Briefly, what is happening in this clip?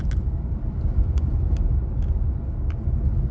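Car driving at road speed, heard from inside the cabin: a steady low rumble of road and engine noise, with scattered light clicks and rattles throughout.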